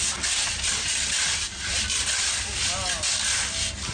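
Shovels scooping loose dark sand and throwing it over a person, heard as a run of short hissing scrapes, one after another.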